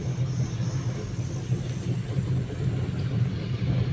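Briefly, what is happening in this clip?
Inside a moving car: a steady low engine and road rumble.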